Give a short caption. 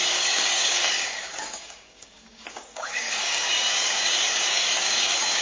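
Electric hand mixer running.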